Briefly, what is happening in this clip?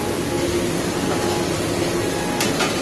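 Steady noise of a commercial dish room with a low machine hum, broken by a few sharp clatters as a plastic dish rack is handled.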